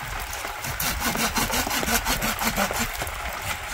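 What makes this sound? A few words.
scraping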